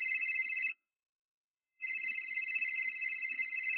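Telephone ringing for an incoming call: a fast-trilling ring, two rings with about a second's pause between them, cut off when the call is answered.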